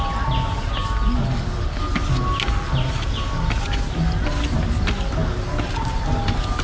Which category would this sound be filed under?
Soundscapes > Urban